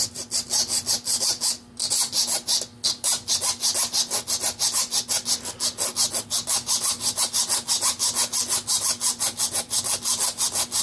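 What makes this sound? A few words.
hand file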